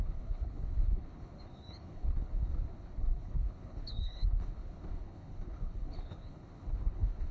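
A bird giving a short, squeaky call three times, about every two seconds, over gusty wind rumbling on the microphone.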